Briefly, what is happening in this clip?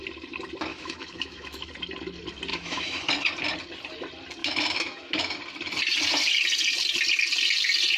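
Hot cooking oil sizzling in an aluminium pressure cooker.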